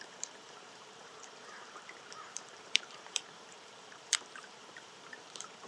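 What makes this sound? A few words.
crow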